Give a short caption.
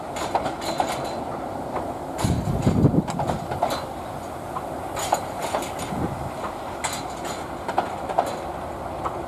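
Narrow-gauge passenger coaches rolling past over a low bridge, their wheels clattering in an irregular run of clicks and knocks over the rail joints.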